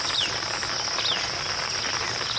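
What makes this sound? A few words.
birds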